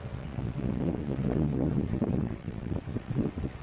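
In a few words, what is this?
ship engine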